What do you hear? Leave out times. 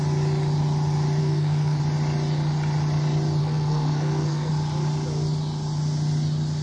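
Motorboat engines running with a steady hum.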